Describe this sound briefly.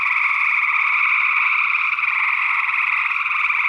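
Chorus of gray treefrogs trilling, their calls overlapping into a loud, steady din.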